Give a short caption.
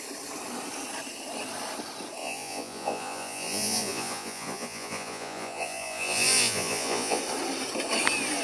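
Radio-controlled model airplane's motor and propeller running as the plane comes down and taxis on the snow.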